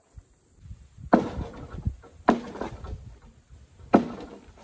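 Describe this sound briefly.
Rustling and scraping.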